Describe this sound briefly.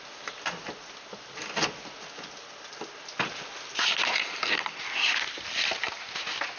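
A wooden plank knocking icicles and ice off a roof edge: repeated sharp cracks and clinks of ice breaking and shards falling, coming in clusters.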